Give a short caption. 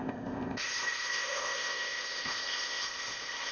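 A benchtop drill press (SK11) running as its bit drills the tap pilot hole into an M10 nut, with a steady motor hum.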